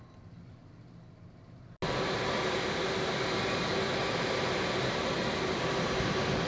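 A faint low hum, then about two seconds in a workshop dust collector comes in suddenly and runs steadily, a loud rushing air noise with a steady hum in it.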